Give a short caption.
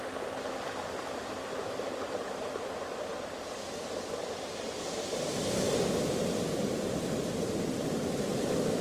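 Small waves washing up and drawing back over a shingle beach of rounded pebbles.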